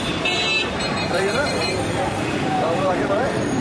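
Street traffic noise with a horn tooting briefly about half a second in, then indistinct talking voices of people in the crowd.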